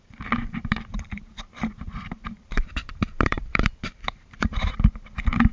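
Footsteps crunching and scraping over broken concrete and brick rubble, an irregular run of gritty clicks and knocks with a few louder knocks just past the middle.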